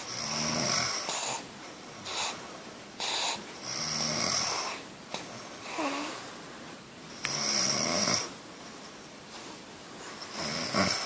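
A sleeping mother and baby snoring softly, a longer snore every three to four seconds with short breaths between.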